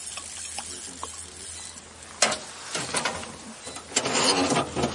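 Small fishing boat's motor humming steadily at low speed. There is a sharp knock about two and a half seconds in, a few clicks, and a loud rushing burst of noise for about a second near the end.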